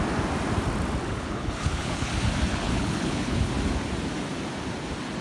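Surf breaking on a beach with wind buffeting the microphone; the low wind rumble eases somewhat about four seconds in.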